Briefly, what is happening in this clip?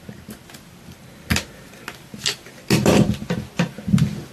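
Scattered clicks and knocks of small tools and parts handled on a workbench.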